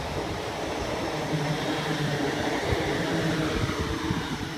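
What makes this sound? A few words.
quadcopter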